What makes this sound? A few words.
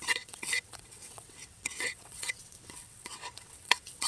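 food preparation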